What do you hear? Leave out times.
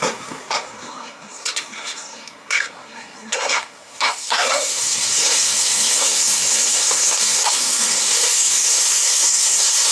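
Food sizzling in a frying pan.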